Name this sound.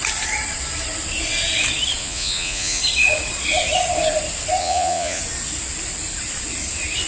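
bird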